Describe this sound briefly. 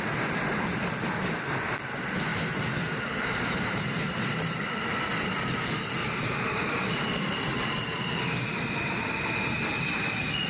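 R160B subway train with Alstom propulsion pulling into a station and braking: steady rumble and rattle of wheels on rail, with a whine that falls in pitch as the train slows.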